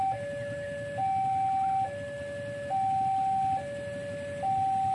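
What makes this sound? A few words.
level crossing alarm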